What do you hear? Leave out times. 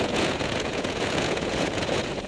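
Wind rushing and crackling over a motorcycle-mounted camera's microphone, with a BMW R1200GS's flat-twin boxer engine running faintly underneath while riding.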